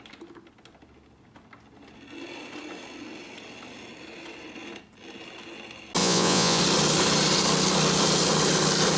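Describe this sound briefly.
Shoe finishing machine running, its sanding wheel grinding the edge of a boot sole.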